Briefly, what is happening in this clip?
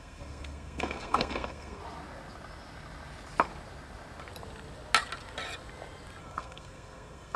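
Cleaver chopping pumpkin on a round wooden chopping block.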